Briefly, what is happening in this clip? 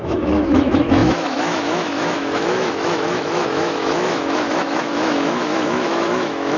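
Petrol string trimmer running at high revs, its pitch wavering up and down as the line cuts through long, thick grass.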